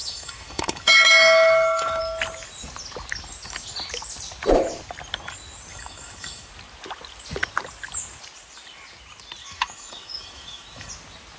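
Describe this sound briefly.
Water sloshing and splashing as raw bananas are swished by hand in a tub of water.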